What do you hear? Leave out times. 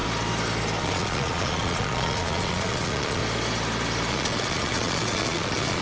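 Farm tractor engine running steadily under load while it pulls a New Idea 5209 disc mower-conditioner cutting hay, the mower's spinning drive adding a dense, even mechanical clatter over the engine's low hum.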